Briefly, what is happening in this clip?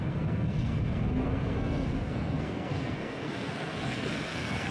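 Jet airliner engines running.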